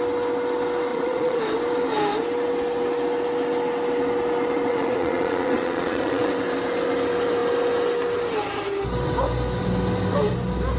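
Electric drive motors and gearboxes of a homemade radio-controlled multi-axle crane, whining steadily as it drives over grass. The whine dips briefly in pitch a few times, as the load changes, and a low rumble joins near the end.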